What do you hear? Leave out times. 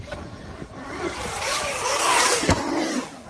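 Dirt bike motor rising and falling in pitch as the bike rides through a concrete skatepark bowl, growing louder as it comes closer.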